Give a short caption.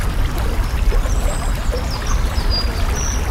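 Steady trickle of water over a low rumble, with small birds twittering faintly and high throughout. The heron itself makes no sound.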